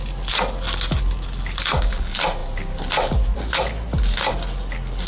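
A cleaver chopping green onions on a wooden cutting board. Each stroke is a sharp knock of the blade on the board, in an even rhythm of about three strokes every two seconds.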